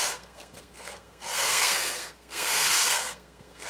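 Edge of a fiddle top section rubbed back and forth by hand across 220-grit sandpaper on a flat board: slow sanding strokes, about one a second, with short pauses between them. The edge is being trued because it is slightly warped and leaves a gap at the joint.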